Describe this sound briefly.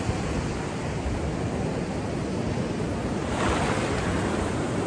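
Pacific Ocean surf breaking and washing up a sandy beach in a steady rush.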